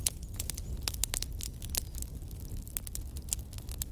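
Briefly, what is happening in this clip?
Wood bonfire crackling.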